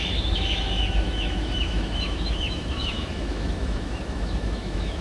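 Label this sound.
birds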